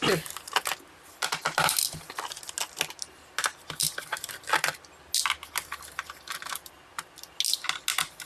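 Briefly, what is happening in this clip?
Irregular small clicks and taps from a small screwdriver backing screws out of a laptop's bottom cover, with the tiny screws and tool being handled and set down.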